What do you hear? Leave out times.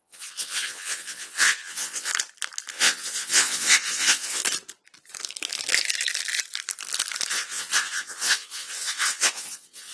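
Crinkly plastic wrapping being torn off trading-card boxes and crumpled by hand.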